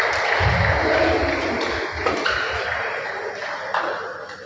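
Sports-hall noise at a badminton match: a wash of crowd noise that slowly fades, with a few sharp knocks and short squeaks.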